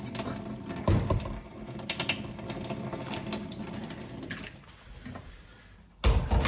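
Hot water trickling out of an espresso portafilter's spouts into a stainless steel sink, with a sharp knock about half a second in. Near the end, a louder thud and splash as the portafilter is tipped out.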